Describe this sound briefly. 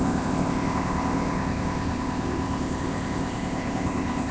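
Claas combine harvester running with a newly fitted Berdyansk corn header on its first start-up: a steady machine drone with a constant whine, slowly getting quieter.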